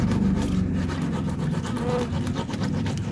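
Quick, repeated scratchy scraping as fish, Mozambique tilapia (mujair), are scaled and cleaned by hand.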